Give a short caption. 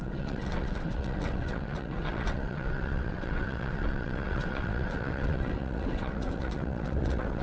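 Land Rover Defender TD5 90's five-cylinder turbodiesel engine running steadily as the truck drives over a stony dirt track, with frequent clattering knocks and rattles as it bumps along.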